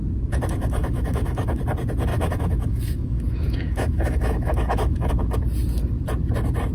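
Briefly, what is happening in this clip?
Fine-tip gel pen writing on lined notebook paper: faint, uneven scratching strokes as letters are written. The pen writes dark but not very smoothly.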